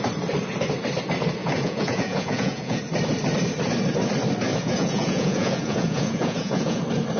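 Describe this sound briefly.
Passenger coaches of the Swarna Jayanti SF Express rolling slowly past, their wheels clattering over the rail joints above a steady rumble.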